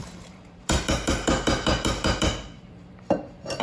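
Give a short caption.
Wire whisk clinking against a stainless steel mixing bowl while whisking batter.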